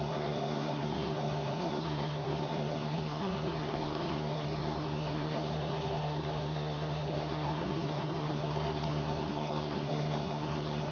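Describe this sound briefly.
An engine running at a steady, unchanging speed: a constant hum that neither rises nor falls in pitch.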